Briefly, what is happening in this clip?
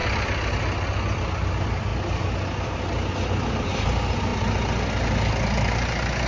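Heavy diesel engines running steadily at low revs.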